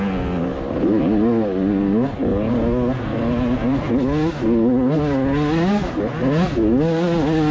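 Dirt bike engine revving up and down over and over, its pitch rising and falling about once a second as the throttle is opened and closed through the race.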